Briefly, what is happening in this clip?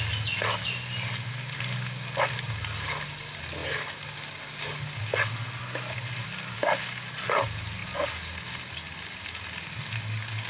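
Food sizzling in a frying pan while boiled macaroni is tipped in from an aluminium bowl, with irregular sharp clicks and scrapes of a metal spatula against the bowl and pan.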